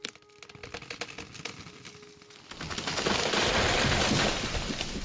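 Rapid, irregular cracks and clicks, then a rush of noise that swells to its loudest about three and a half seconds in and fades away.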